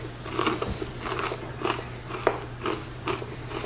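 A person chewing a mouthful of crunchy homemade granola made from rolled oats and puffed rice, close to the microphone, with a crisp crunch about two or three times a second.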